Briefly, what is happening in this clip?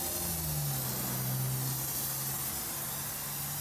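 Aerosol can of Plasti Dip rubber coating spraying in a steady hiss; the can is nearly empty.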